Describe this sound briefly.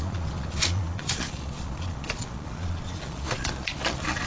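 Vinyl skirting panel being worked into the mobile home's base rail by hand, giving irregular sharp plastic clicks and rattles, over a low steady rumble.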